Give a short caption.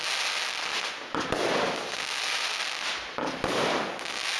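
Pyro-Art PMF modular fireworks battery (Fusion) firing shot after shot in a rapid, continuous run of launches and bursts.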